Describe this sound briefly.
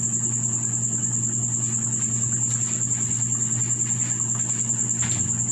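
A steady high-pitched chirping trill that pulses quickly and evenly, typical of a cricket, over a low steady electrical hum.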